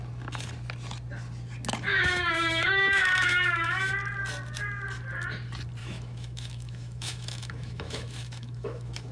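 Plastic film lid crinkling as it is peeled back off a microwave meal tray, then a plastic spoon clicking and scraping in the tray. About one and a half seconds in, a high-pitched wordless voice sounds for about three seconds.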